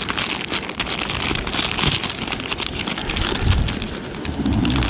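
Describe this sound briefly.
A plastic coffee-filter bag crinkling and rustling in irregular bursts as a paper filter is pulled out of it.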